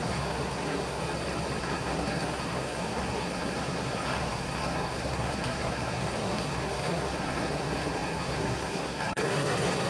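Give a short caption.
Milling machine running as an end mill cuts a keyway in a metal mounting foot.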